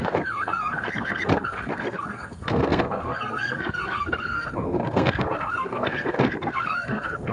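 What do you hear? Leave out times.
Wind buffeting the microphone on the open deck of a moving passenger catamaran, over the rumble of the vessel under way.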